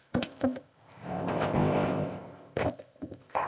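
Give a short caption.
Sheets of metal roofing being dragged and lifted off a stack of lumber: rough scraping and rattling of sheet metal.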